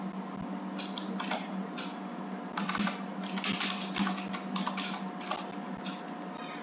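Typing on a computer keyboard: irregular key clicks, busiest around the middle, over a faint steady hum.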